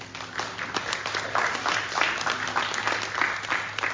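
Audience applauding: a dense patter of hand claps that swells about half a second in and tapers off near the end.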